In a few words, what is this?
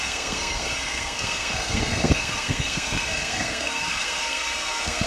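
crossing bell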